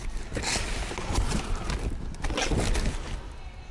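Cardboard boxes being handled and shifted: scattered rustles and light knocks, with a louder thump just under three seconds in.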